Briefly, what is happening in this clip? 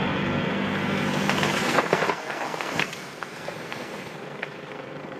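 Felled trees cracking and crashing to the ground.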